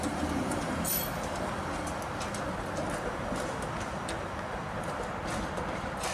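TTC CLRV streetcar rolling away over the loop's track switches, its running noise slowly fading, with a few sharp clicks.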